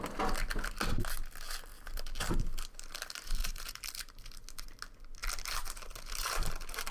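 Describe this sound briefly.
Plastic wrapping being torn and crumpled off a box of trading cards, in several uneven bursts of ripping and crinkling.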